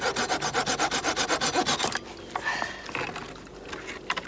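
Hand saw cutting through a thin branch with quick, even back-and-forth strokes, about eight a second, stopping abruptly about two seconds in. A few light knocks of wood being handled follow.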